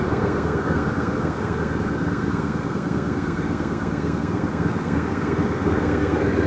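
Honda VFR400R NC30's 400 cc V4 engine idling steadily, with no revving.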